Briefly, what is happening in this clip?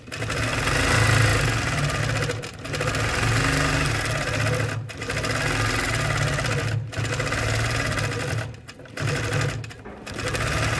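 Longarm quilting machine running steadily as it stitches across a quilt.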